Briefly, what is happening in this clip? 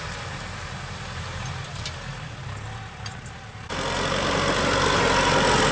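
Kubota M6040 tractor's diesel engine running steadily under load as it pulls a disc plough through the soil.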